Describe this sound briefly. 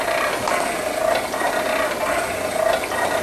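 Wind-up Easy-Entry baby swing running, its drive mechanism clicking and whirring steadily as the seat rocks.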